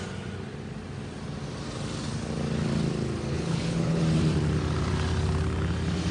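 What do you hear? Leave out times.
Yamaha MT-07 parallel-twin engine, restricted to 35 kW, heard from the bike while riding, its pitch rising and falling with throttle and gear changes.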